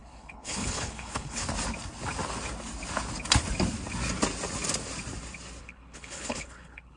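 Rustling and scraping of a padded winter jacket as hands pat and dig through its pockets, searching for car keys that are missing.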